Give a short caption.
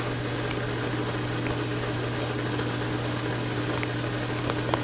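Steady low hum with a hiss from a saltwater aquarium's pump and filter equipment, running evenly throughout.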